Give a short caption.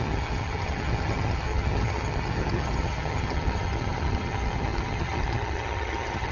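Traxxas X-Maxx RC monster truck driving over rough grass and dirt, heard from on board: the brushless electric motor and drivetrain whine, rising and falling with speed, over a steady low rumble from the chassis shaking over the ground.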